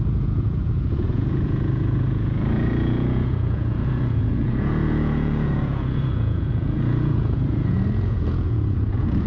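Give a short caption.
Quad (ATV) engine running while riding a trail, its pitch rising and falling repeatedly with the throttle.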